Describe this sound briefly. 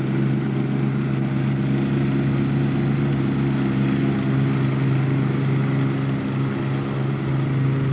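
A small engine running steadily at one speed.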